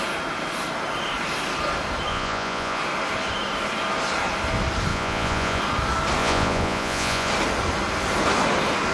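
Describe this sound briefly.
Jet engines of a Boeing 767 airliner during its landing rollout.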